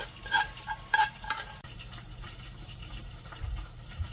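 Kitchenware clinking: several sharp metal and ceramic clinks of utensils and dishes in the first two seconds as the cooked food is served. After that comes a low steady hum with a few dull thumps.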